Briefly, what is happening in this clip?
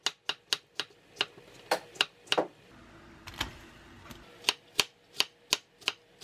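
Kitchen knife slicing an onion on a wooden cutting board.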